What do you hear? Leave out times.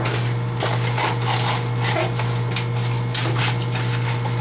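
Kitchen faucet running into a stainless steel sink while the black plastic filter basket of a Black & Decker coffee maker is rinsed and scrubbed by hand with a sponge.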